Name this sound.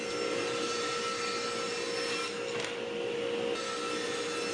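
power saw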